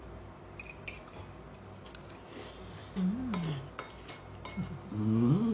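A man eating by hand: small clicks and clinks of a plate and dishes, with two short rising-and-falling 'mmm' hums, the second and louder one near the end.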